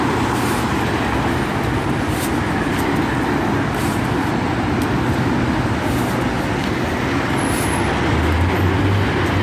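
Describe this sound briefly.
Steady rumble of city road traffic, with a couple of louder passes.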